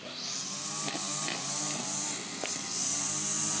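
Roadside ambience: a steady high-pitched buzz over the low hum of a car coming up the road, with a couple of faint clicks.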